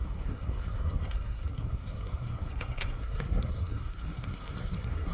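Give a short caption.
Wind buffeting the microphone of a camera on a moving bicycle: a steady low rumble.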